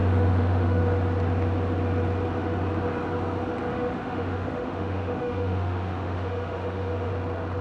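Steam-hauled passenger train pulling away, heard as a steady low hum with a fixed tone over a noisy rumble, slowly fading as it recedes.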